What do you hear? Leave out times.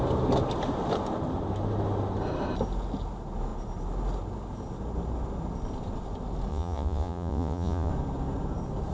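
Car driving on city streets, heard from the dashcam: steady road and tyre noise with a low engine hum.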